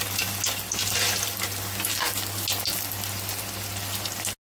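Sweet rice-and-banana appam batter frying in hot oil: a steady sizzle with scattered pops and crackles over a low steady hum, stopping abruptly near the end.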